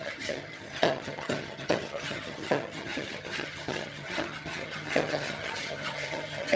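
Metal spoon stirring a liquid clear-slime mixture in a bowl, scraping round the sides and clinking against the bowl about once a second.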